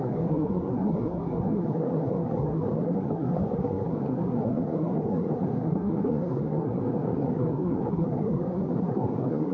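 Steady, even roar of an Airbus A321 in flight, its engines and rushing air heard from a window seat inside the cabin.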